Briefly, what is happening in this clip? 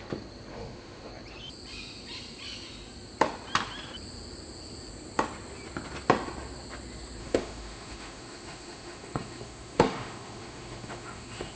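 Tennis rally.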